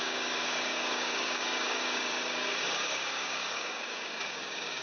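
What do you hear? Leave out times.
Craftsman two-stage snowblower's Tecumseh engine running steadily.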